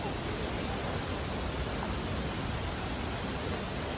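Rushing water: a steady, even hiss of fast-flowing water.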